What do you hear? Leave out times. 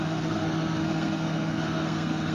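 Komatsu PC350 LC excavator's diesel engine running steadily at a constant pitch as the machine tracks down off a low-bed trailer.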